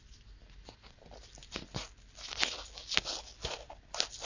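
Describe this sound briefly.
Cotton swabs rubbing and scraping inside both silicone ears of a binaural microphone at once: close, crackly, scratchy strokes in quick bunches.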